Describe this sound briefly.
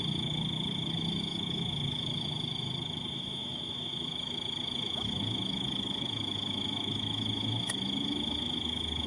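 Frogs croaking low under a steady, high-pitched insect whine that runs unbroken.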